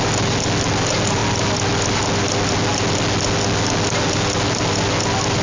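Tourbillon pocket watch's escapement ticking, rapid and even at about five ticks a second.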